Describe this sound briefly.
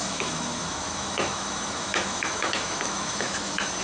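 Wooden spoon stirring crushed garlic in olive oil in a glass jar.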